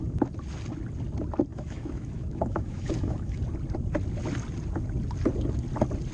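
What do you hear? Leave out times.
Wind buffeting the microphone over water lapping and slapping against a plastic fishing kayak's hull in choppy water, with frequent small irregular knocks and splashes.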